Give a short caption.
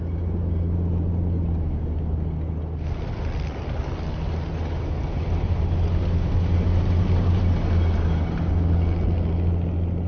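Tracked over-snow vehicle (a Spryte) driving across sea ice.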